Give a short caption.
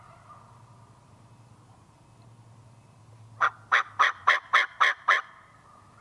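Wild turkeys calling.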